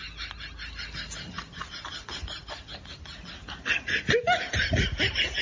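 A person laughing in quick rhythmic pulses, quiet at first and then much louder and harder about three and a half seconds in.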